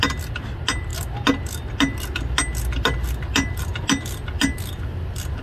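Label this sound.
clicking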